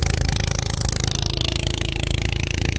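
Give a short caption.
Small boat engine running steadily at an even speed, heard from on board, with wind on the microphone.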